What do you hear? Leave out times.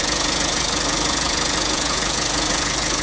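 Cold start of a 1995 John Deere 450G crawler dozer's diesel engine.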